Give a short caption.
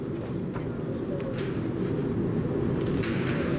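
Pen scratching across a paper form on a counter, with small scratchy marks and light taps of paper, over a steady low room murmur.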